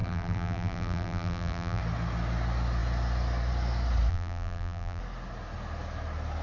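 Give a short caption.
Ferguson TO35 tractor's gasoline engine running as it drives.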